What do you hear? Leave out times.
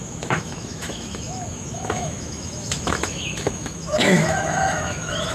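Chickens clucking.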